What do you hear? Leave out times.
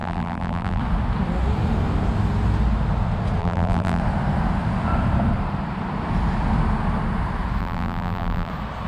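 City street traffic: a steady rumble of passing cars, swelling and easing as vehicles go by.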